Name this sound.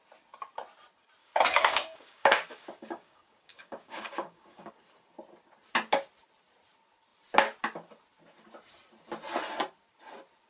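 wood handling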